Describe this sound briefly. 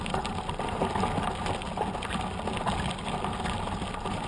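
Mountain bike riding on knobby tyres.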